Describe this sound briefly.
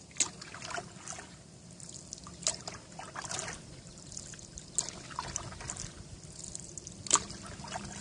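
Canoe being paddled on calm water: irregular small drips and trickles of water from the paddle strokes.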